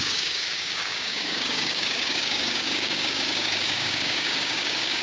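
Washing-machine motor spinning a 35-inch carbon propeller on 24 V, a steady rush of air with the motor running.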